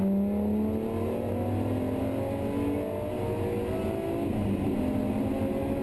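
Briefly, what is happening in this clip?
BMW M3 E36's 3.0-litre straight-six under hard track driving, heard from inside the cabin.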